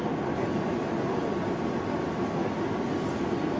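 Steady interior hum of a TTC transit vehicle heard from inside the cabin: running machinery and ventilation noise with a faint steady tone.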